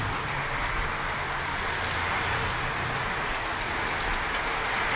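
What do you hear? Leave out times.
Steady highway traffic noise, a continuous hiss of tyres on the road.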